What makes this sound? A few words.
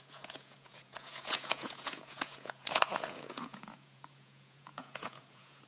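wrapper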